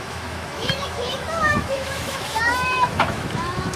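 Distant voices shouting calls across a soccer field, several drawn-out high calls in a row over open-air ambience, with a few sharp knocks in between.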